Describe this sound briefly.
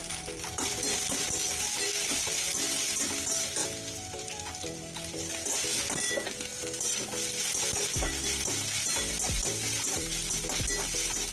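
Sliced onions, green chillies and mint leaves sizzling as they fry in a stainless steel kadai. A slotted steel spatula scrapes and clicks against the pan in bouts of stirring that ease off a couple of times.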